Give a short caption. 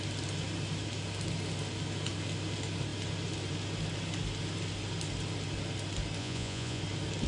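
Kefir pancakes (oladi) sizzling steadily in oil in a cast-iron frying pan, with a few light clicks as a fork turns them. A steady low hum runs underneath.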